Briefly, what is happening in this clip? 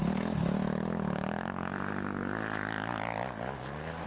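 Motocross motorcycle engines revving, the pitch rising and falling over and over as the bikes accelerate, jump and back off, with several bikes heard at once.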